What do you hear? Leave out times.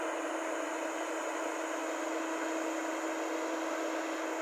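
JCB JS205 tracked excavator's engine and hydraulics running hard as the boom moves, with a steady whine over the engine noise.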